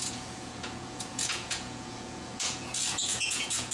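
Light metallic clicks and clinks of a 15 mm wrench working the bolts on a Polaris RZR's rear hub as they are loosened, coming in an irregular cluster about a second in and a denser run near the end.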